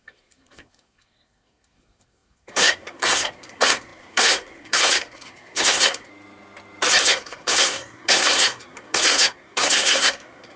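SABA sole-stitching machine in a shoe repair shop starting up about three seconds in: a steady motor hum with a string of loud, short stitching bursts, about a dozen, each under half a second, as a sole is fed under the needle.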